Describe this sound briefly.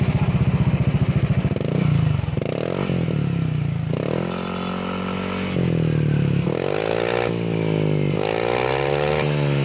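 Motor scooter engine running through an aftermarket muffler, revved up and down again and again with quick throttle blips.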